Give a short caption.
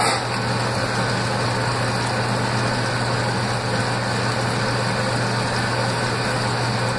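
The Laundry Alternative compact automatic washing machine filling: water rushing steadily into the tub through its inlet, with a low steady hum underneath.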